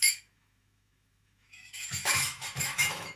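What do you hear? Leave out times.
Metal spoon clinking and scraping against a small glass cup, a string of sharp taps as the thick dressing is scraped out.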